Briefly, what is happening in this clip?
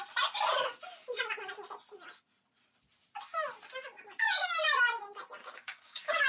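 Girls' high-pitched, squeaky voices in short bursts with pitch sliding up and down, cat-like but without clear words.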